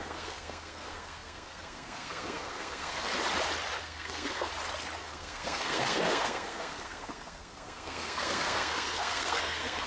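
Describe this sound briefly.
Ocean surf: waves washing in and drawing back.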